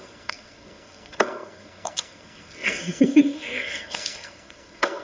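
A baby's short voiced mouth sound, low and wavering, in the middle, with sharp clicks about a second in and again near the end.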